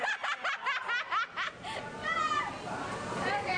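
A group of women laughing and shrieking in excitement: a quick run of short, high-pitched laughs in the first two seconds, then mixed chatter and laughter.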